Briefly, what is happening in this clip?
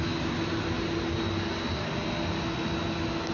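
Steady machine hum: fan-like noise with a constant mid-pitched tone and a low rumble, as from cooling fans or idling shop machinery.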